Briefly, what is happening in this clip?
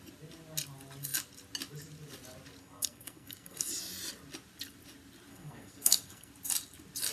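Close-up chewing and crunching of a mouthful of rice vermicelli with fried tofu, bean sprouts and fresh greens, with many short crisp crackles throughout and a few louder crunches.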